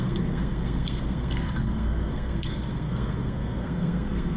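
A person chewing and biting into fried shrimp, with a few sharp clicks scattered through, over a steady low hum.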